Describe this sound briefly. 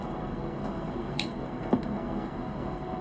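Eating sounds from slices of unripe carabao mango: faint squishy chewing.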